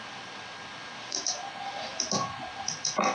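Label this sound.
computer clicks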